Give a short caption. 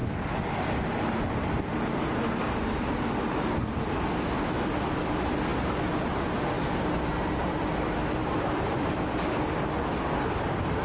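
Hong Kong double-decker electric tram running along its street rails: a steady rumble of wheels on track, with a faint steady hum.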